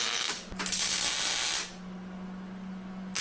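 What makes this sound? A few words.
welder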